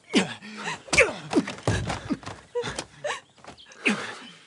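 Two men fighting: strained grunts and gasps mixed with a quick series of sharp thuds from punches and bodies colliding, the heaviest thuds about two and three seconds in.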